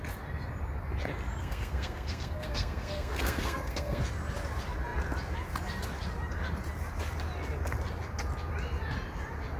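Outdoor park ambience: a steady low rumble with faint scattered clicks, faint distant voices and an occasional bird chirp.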